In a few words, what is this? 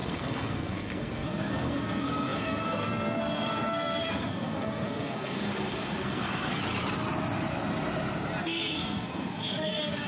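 traffic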